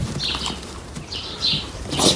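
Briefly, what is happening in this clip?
Two bully-breed dogs at rough play, making scattered short dog sounds, with brief sharp knocks among them.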